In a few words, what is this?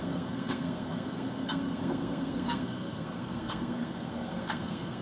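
ticking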